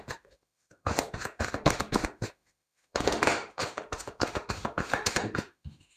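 Oracle cards being shuffled by hand, coming in three bursts of rapid flicking and snapping with short pauses between them, then a few light taps as cards are set down near the end.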